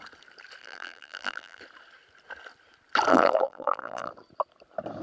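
Sea water sloshing and gurgling around a camera bobbing at the surface, with loud rushing splashes about two and a half seconds in and again near the end as it dips under and comes up.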